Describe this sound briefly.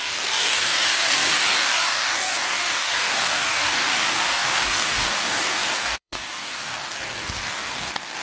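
Heavy downpour of rain falling on a wet street, a loud steady hiss.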